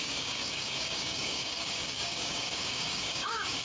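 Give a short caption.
Steady, high, pulsing shrill of an insect chorus.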